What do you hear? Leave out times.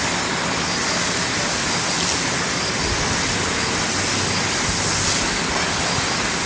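Steady outdoor background noise.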